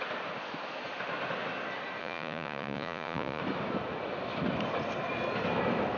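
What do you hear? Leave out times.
Norfolk Southern double-stack intermodal freight train rolling away down the line, with a steady rumble of steel wheels on the rails and some clickety-clack from the passing cars.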